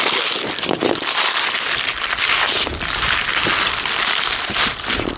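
Plastic wrapping being bunched up and pulled off a packaged part, a continuous crinkling with irregular sharper crackles, the loudest about half a second in.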